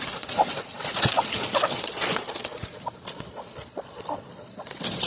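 Free-range chickens clucking in short calls, mixed with a run of brief sharp clicks and rustles.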